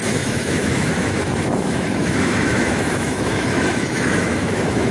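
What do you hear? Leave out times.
Loaded container flatcars of a freight train rolling past close by.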